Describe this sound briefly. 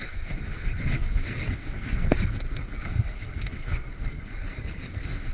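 Mountain bike rolling along a dirt singletrack: a steady, uneven rumble of knobby tyres and wind buffeting the microphone.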